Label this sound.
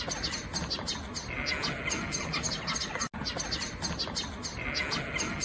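bird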